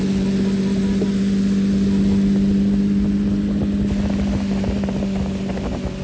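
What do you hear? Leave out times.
Lamborghini Aventador's V12 cruising at a steady, even note over the hiss of tyres on a rain-soaked road.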